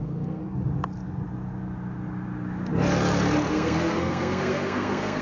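Straight-piped Chevrolet Camaro SS's V8 exhaust, heard from the cabin with the window down: a short rev rising at the start, then a steady drone, then about three seconds in a sudden louder surge as the car accelerates, its pitch climbing, echoing inside the tunnel.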